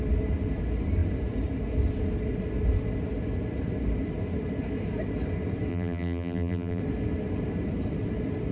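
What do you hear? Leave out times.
Steady low vehicle rumble with a constant mid-pitched hum running through it and a few faint clicks.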